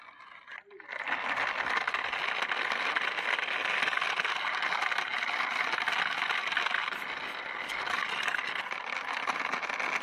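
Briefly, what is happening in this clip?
Battery-powered toy remote-control car driving: its small electric motor and plastic gears whirring, with the wheels grinding over rough concrete.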